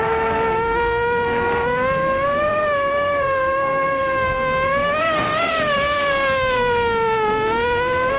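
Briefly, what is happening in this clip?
FPV racing quadcopter's four Cobra 2204 2300kv brushless motors spinning 5-inch props, heard from the onboard camera.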